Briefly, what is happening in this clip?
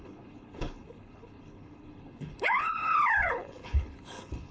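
Puppy whimpering in its sleep.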